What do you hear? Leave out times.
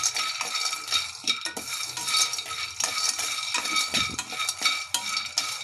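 Peanuts and dry coconut pieces rattling and scraping in a non-stick kadai as a wooden spatula stirs them, dry-roasting until golden. The stirring comes as a quick run of clicks and scrapes.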